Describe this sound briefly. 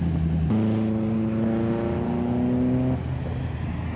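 A hillclimb-prepared VW Polo accelerating hard at full throttle, its engine note climbing in each gear and dropping quickly at every upshift as the car passes.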